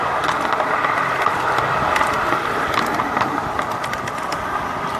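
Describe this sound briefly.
G-gauge model train running along outdoor garden-railway track: the LGB Stainz locomotive and flatbed wagon roll on metal rails with a steady running noise and many small irregular clicks from the wheels over the track.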